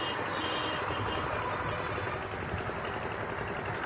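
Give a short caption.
An engine running steadily with a fast, even pulse.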